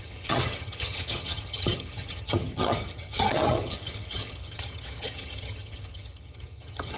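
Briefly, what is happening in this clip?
Kitchen items being handled on a countertop: several sharp knocks and clatters.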